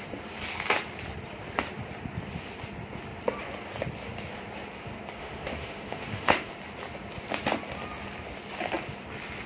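Bubble wrap around a small box being cut with a utility knife and pulled apart by hand: scattered faint crinkles and light clicks, the sharpest about two-thirds of the way through.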